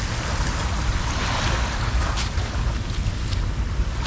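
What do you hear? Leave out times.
Wind buffeting the microphone in a steady low rumble, with water washing against shoreline rocks behind it.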